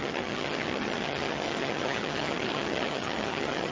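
Audience applauding, a steady dense clapping that keeps an even level throughout.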